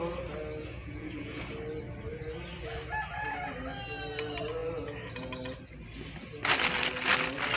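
Electric hair clipper running while a head is shaved, with birds calling in the background. A louder burst of noise comes about six seconds in and lasts nearly two seconds.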